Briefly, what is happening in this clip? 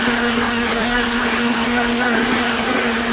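Riviera & Bar Blender Pro Le Boss high-power countertop blender, cutting in abruptly and running at a steady high speed in its soup mode, puréeing butternut squash, chestnuts and stock in its jar. The motor makes a loud, even hum with a steady tone in it.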